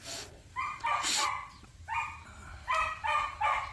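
A small white long-haired dog whining in about five short, high-pitched whimpers while its fur is handled, with a few brief breathy noises between them.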